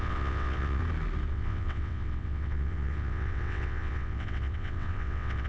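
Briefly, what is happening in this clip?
Single piston engine and propeller of a light aerobatic airplane droning steadily, heard from inside the cockpit.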